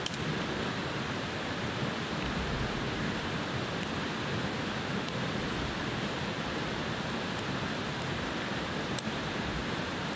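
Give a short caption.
Steady, loud rush of water, with occasional sharp ticks scattered through it.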